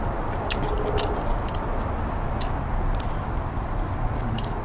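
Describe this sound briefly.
A person eating: chewing and small mouth sounds. A spoon scraping and tapping in a metal bowl gives scattered light clicks.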